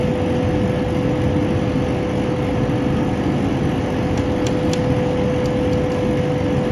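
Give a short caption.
A steady mechanical hum over a bed of noise, with one constant mid-pitched tone that never changes.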